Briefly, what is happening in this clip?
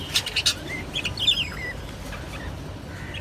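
Small caged pet parrots chirping: many short, high chirps throughout.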